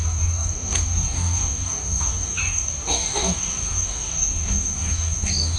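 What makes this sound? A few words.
birds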